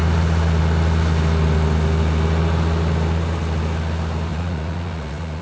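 Tractor engine running steadily under load while pulling a tine cultivator through dry soil, a deep, even hum that fades away over the last couple of seconds.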